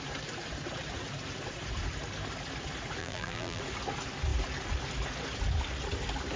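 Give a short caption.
Steady trickle of running water.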